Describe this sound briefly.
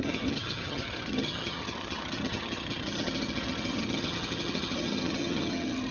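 KTM 300 XC two-stroke enduro engine revving hard under load on a steep climb, the revs rising and falling again and again as the rear wheel hunts for traction.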